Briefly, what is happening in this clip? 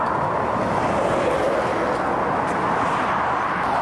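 Steady roadway traffic noise, vehicles running past on a multi-lane road.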